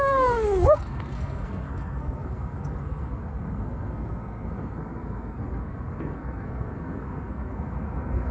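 Steady wind and rolling noise from riding along a paved bike path. In the first second it is topped by a short, high, meow-like vocal cry that dips and then sweeps up.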